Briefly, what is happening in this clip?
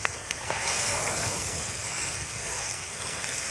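Chicken and onion frying in butter in a wok over an open wood fire: a steady sizzle with occasional pops and crackles from the fire.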